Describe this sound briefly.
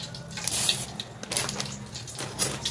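Hot frying oil in a wok crackling, with scattered sharp pops over a low steady hum.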